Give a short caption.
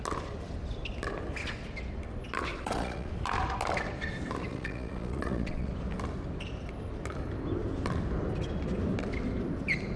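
Pickleball rally: paddles striking the plastic ball in sharp pops at uneven intervals, several quick exchanges in a row.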